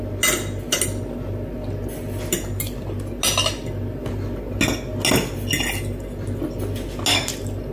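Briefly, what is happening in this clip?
Metal knife and fork clinking and scraping on a glass plate: about nine short, sharp clinks at irregular intervals.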